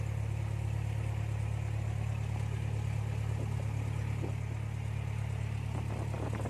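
Cessna 172's piston engine running steadily, heard from inside the cabin as a constant low drone with no rise or fall in speed.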